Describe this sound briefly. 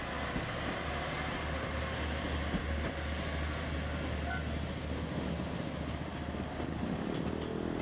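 Two-car JR Kyushu KiHa 47 diesel railcar running past, its diesel engine rumbling steadily.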